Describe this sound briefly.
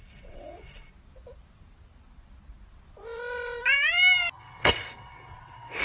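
Cat meowing.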